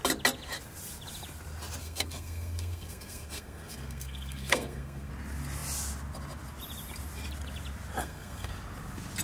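Scattered metal clicks and light scraping as the Dominator exhaust silencer is slid onto the header pipe and its band clamp is handled, with a quick run of clicks near the end, over a low steady hum.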